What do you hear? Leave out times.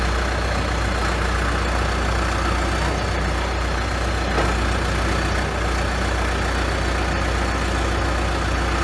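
John Deere 310SG backhoe's four-cylinder diesel engine running.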